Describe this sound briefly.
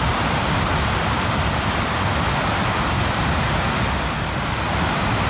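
Ocean surf on a sandy beach: a steady wash of breaking waves with a heavy low rumble.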